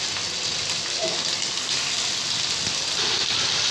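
Batter-coated Maggi noodle pakora balls deep-frying in hot oil in a kadai: a steady sizzle.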